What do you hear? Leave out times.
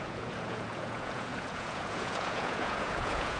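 Boat running on the water: a steady rush of engine and water noise, with wind on the microphone.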